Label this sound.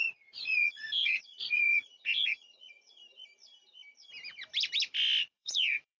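starling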